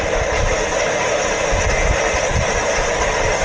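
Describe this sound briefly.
Steady mechanical hum and hiss.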